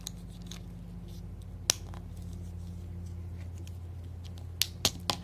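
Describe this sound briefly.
Small plastic clicks and taps as a toy disc launcher is handled and its picture discs are swapped.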